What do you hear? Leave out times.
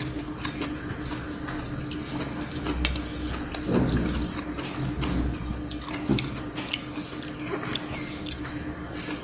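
Close-up chewing of soft jackfruit mixed with honey and grated coconut, with many small irregular clicks over a steady low hum.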